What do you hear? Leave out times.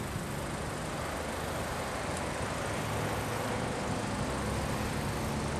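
Volkswagen sedan's engine running and pulling the empty boat trailer up the launch ramp.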